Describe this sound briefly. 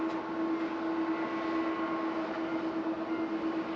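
Jet airliner engines running at taxi idle: a steady whine with higher overtones, over an irregular low rumble.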